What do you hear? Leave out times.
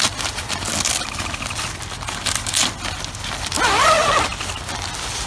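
Nylon tent fly rustling as it is handled, with a few short sharp rips or clicks that fit velcro tabs being worked.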